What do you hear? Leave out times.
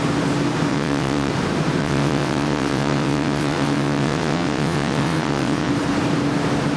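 Steady roar of a glassblowing hot shop: gas-fired furnace and glory-hole burners with exhaust fans, running without a break, with a faint hum that comes and goes.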